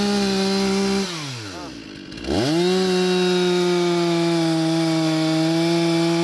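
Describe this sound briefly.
Stihl two-stroke chainsaw cutting into the base of a jackfruit trunk.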